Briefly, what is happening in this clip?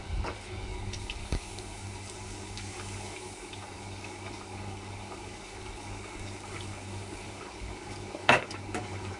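Kitchenware being handled at the counter and sink.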